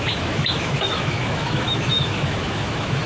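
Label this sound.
ambience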